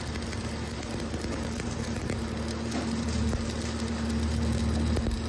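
Shielded metal arc (stick) welding on steel plate: the electrode's arc crackles and sizzles steadily, over a steady low hum, growing a little louder in the second half.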